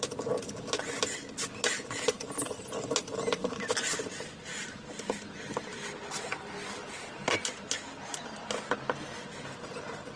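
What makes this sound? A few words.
drill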